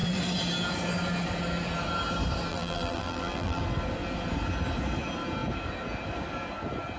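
Double-stack container well cars rolling past on steel rails, with thin, steady high-pitched wheel squeal. The rumble fades as the end of the train moves away, with one sharp knock about five seconds in.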